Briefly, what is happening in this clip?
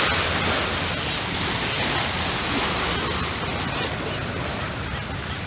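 Shore ambience: a steady rushing hiss of breeze and small waves.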